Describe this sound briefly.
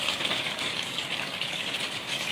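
Hailstones falling on a paved patio, plant pots and a garden table: a steady hiss made of countless tiny ticks.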